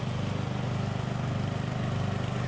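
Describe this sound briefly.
The 12-horsepower flathead engine of a repowered Craftsman LT1000 lawn tractor running steadily as the tractor drives and mows grass.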